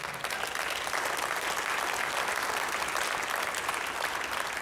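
Audience applauding, building up in the first second and tapering off near the end.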